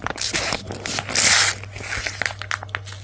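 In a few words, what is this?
juice pouch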